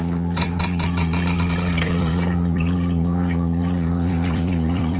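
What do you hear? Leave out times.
Grape must for pekmez ladled from a stainless steel pot and poured through a cloth-lined strainer, splashing and dripping in several pours.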